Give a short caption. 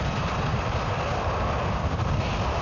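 Airbus A330's twin jet engines at high power on the takeoff roll: a loud jet roar with whining fan tones.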